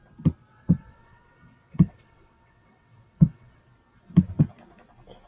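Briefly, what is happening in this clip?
Scattered soft knocks and taps, about ten of them, irregularly spaced.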